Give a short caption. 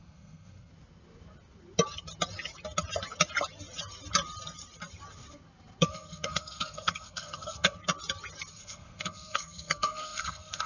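A metal spoon stirring yeast into sugar water in a stainless steel bowl: rapid clinks and scrapes against the bowl, with a faint steady ring underneath.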